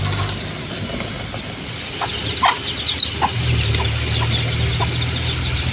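Domestic hen clucking in short, scattered calls, with her chicks peeping, starting about one and a half seconds in.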